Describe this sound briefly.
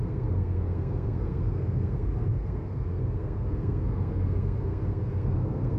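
Steady low rumble of a car driving along the road: engine and tyre noise.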